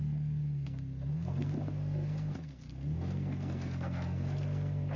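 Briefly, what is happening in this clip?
Jeep Wrangler JK Rubicon's engine revving in repeated bursts as it crawls up a rocky trail, its pitch rising and falling several times.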